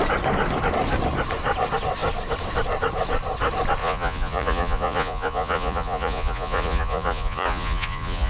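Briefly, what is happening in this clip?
A dog panting rapidly and steadily.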